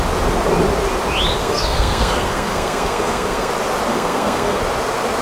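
A honeybee colony buzzing steadily from an open hive with its frames exposed.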